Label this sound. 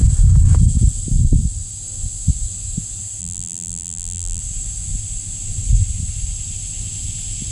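insects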